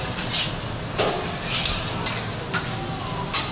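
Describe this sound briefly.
Prawns sizzling on a flat steel griddle while a metal spatula and carving fork scrape and tap against the plate in scattered strokes.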